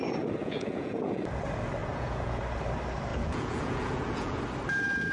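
Wind buffeting the microphone at a gas pump, then a steady low hum of fuel being pumped through the nozzle into a car's tank. A short high beep sounds near the end.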